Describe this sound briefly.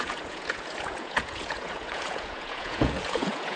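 Moving river water rushing and splashing around a kayak hull, with frequent short, sharp splashes and knocks from paddling.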